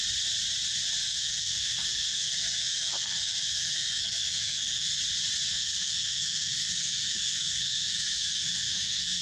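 Steady, high-pitched drone of an insect chorus, unbroken throughout, with a faint thin tone in the first half.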